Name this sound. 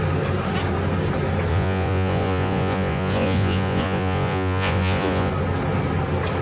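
water tap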